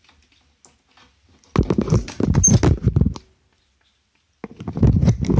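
African grey parrot's beak and feet scraping and tapping at the phone it is trying to pull off the wall, right against the microphone: two bursts of rapid scratching, one about one and a half seconds in and another near the end.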